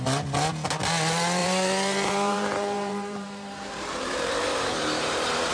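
Car engine revved hard during a burnout, choppy at first, then rising in pitch and held high for a couple of seconds before dropping back. A rushing hiss of spinning tyres follows in the second half.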